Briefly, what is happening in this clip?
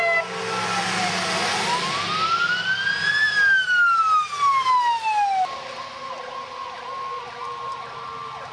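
Emergency vehicle sirens responding to a call, loud.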